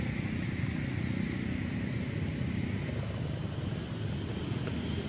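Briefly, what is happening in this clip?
Steady low rumbling background noise with a hiss above it, unbroken throughout.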